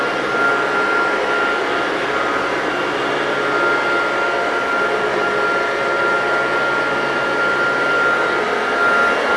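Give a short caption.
Electric fan of an air hover soccer disc running, a steady whir with a thin high whine over a hiss as the disc floats on its air cushion.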